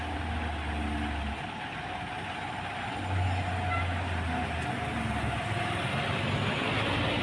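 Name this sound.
truck engine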